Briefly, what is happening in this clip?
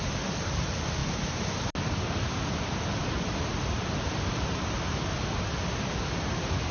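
Tahquamenon River rapids and waterfall rushing: a loud, steady noise of falling and churning water.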